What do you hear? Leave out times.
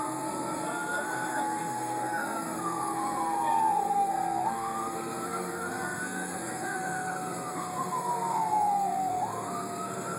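Fire engine's siren wailing, heard from inside the cab.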